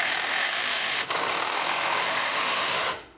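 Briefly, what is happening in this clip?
Cordless drill driving screws into a wooden wall frame.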